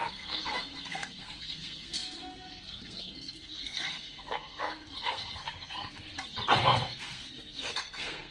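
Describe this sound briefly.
A group of dogs making scattered short dog sounds.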